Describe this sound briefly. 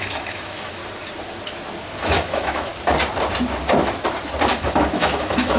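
Candy GO4 1274 LH washing machine taking in water.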